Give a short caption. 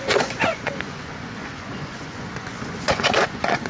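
Layers of a fresh banana trunk being handled and pulled apart: a series of short, moist scrapes and rubs on the fibrous sheaths, coming in separate bursts.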